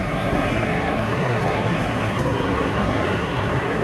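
Steady low background rumble and hum of room noise, with no distinct events.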